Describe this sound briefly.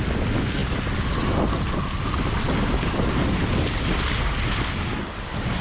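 Wind buffeting the microphone over small waves washing in across a rocky shoreline.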